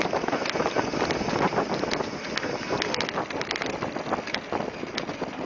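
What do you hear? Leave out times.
A small vehicle's motor and road noise while riding down a street.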